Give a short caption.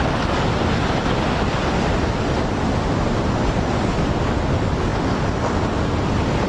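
Ocean surf at a river mouth at high tide, water rushing in and washing against a concrete-block wall, with wind buffeting the microphone.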